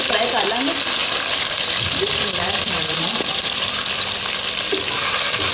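Sliced eggplant dropped into hot oil sizzles loudly the moment it lands, then keeps frying with a steady sizzle. Near the end the slices are stirred with a wooden spatula.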